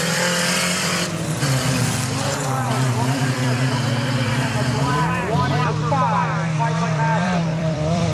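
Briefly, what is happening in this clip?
Compact pickup race trucks' engines revving under hard acceleration, the pitch rising and falling over and over as they race around the track.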